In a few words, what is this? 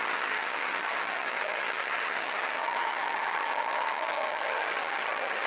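audience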